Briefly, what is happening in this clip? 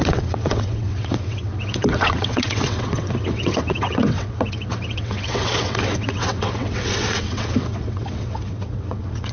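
Muscovy ducklings peeping in short, high calls, over crinkling rustles of a foil-lined bag as the ducklings are handled and shuffle about in it. A faint steady low hum runs underneath.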